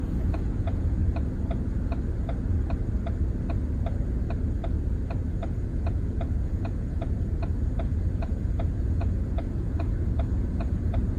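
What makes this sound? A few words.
turn signal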